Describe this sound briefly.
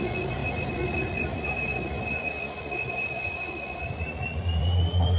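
WDP4D diesel-electric locomotives passing close by: the engine runs with a steady high whine over a rumble of wheels on rail.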